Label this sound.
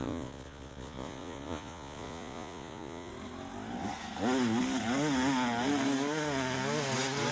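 engine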